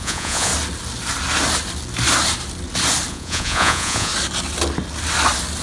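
A window being wiped down by hand: a quick series of uneven rubbing, rustling strokes.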